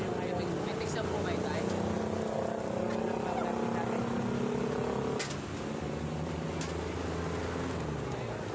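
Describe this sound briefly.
A small vehicle engine idling close by, its pitch stepping up and down now and then, with people talking over it.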